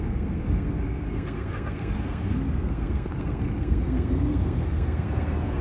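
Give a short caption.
Town street ambience: a steady low rumble of road traffic.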